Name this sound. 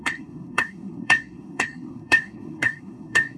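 hammer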